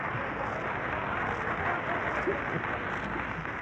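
Studio audience applauding steadily after a comedy gag, heard on an old 1934 radio broadcast recording.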